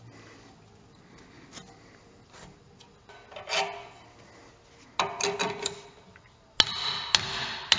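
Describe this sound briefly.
Leather washers being tamped down onto a steel knife tang with a metal tube: runs of sharp knocks, with scraping between them.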